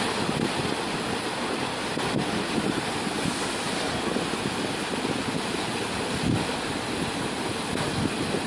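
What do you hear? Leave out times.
Boat engines running steadily, heard as an even noise with no clear pitch.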